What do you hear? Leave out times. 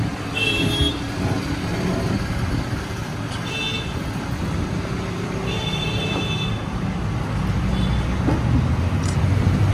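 Road traffic.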